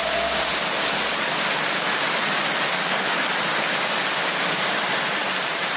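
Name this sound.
hiss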